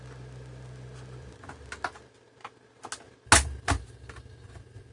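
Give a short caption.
Sharp plastic clicks and snaps of a Dell Inspiron 17 5767's case clips popping loose as a spudger is pried along the gap between the bottom case and the palm rest. The clicks come singly and irregularly.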